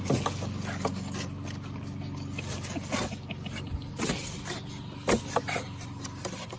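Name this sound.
dog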